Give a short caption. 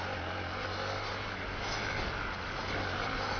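Hero Xpulse motorcycle's single-cylinder engine running steadily on an off-road ride, over a constant rush of wind and tyre noise, with scattered short clicks and knocks.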